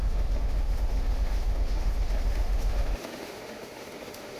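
A loud, steady low rumble for about three seconds that cuts off suddenly, over a softer continuous crunching rustle of the plastic toy dump trucks' wheels rolling over dirt.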